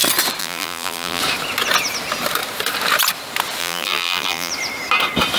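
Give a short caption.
Folding flat-pack metal wood-burning camp stove being unpacked and assembled: a run of light metal clicks and clinks as its perforated panels are unfolded and slotted together.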